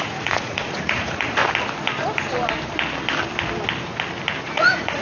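One person clapping steadily, about three claps a second, applauding runners as they come in to the finish.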